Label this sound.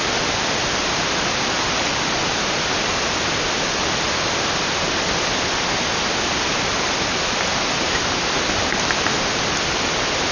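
insect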